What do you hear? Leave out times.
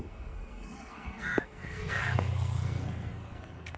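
A motor vehicle going past.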